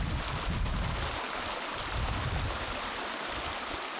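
Shallow mountain creek running steadily over gravel and rocks, with a gusty low rumble of wind on the microphone.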